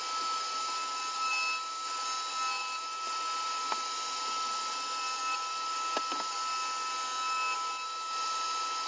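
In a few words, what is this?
router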